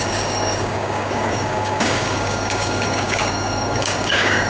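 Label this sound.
plastic parts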